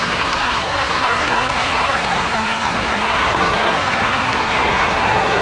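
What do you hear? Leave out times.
Steady rushing and splashing of a pond fountain's water jet falling back onto the water.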